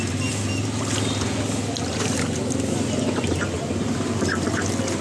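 Mallard drake bathing in a small paddling pool: water splashing and sloshing, with a few short, sharp splashes near the end.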